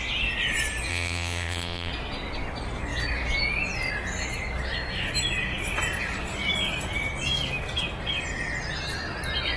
Soundscapes > Nature
English garden, early morning, spring, quiet, birds, dawn chorus
A large garden in Aylesbury, recorded at 5.08am on 30th March 2011. Peaceful, various birds.